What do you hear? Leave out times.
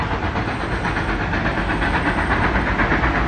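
Steam locomotive approaching in the distance, a steady hiss of steam and exhaust slowly growing louder.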